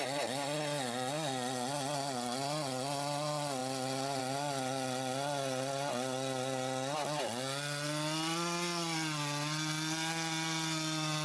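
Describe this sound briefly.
Stihl MS 381 two-stroke chainsaw cutting through a big rain tree (trembesi) log at full throttle, its engine pitch sagging and recovering again and again as the chain bogs in the cut.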